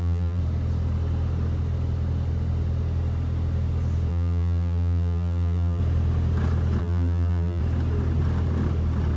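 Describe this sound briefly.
A Cessna 172 Skyhawk's piston engine and propeller heard from inside the cabin while taxiing: a steady low drone.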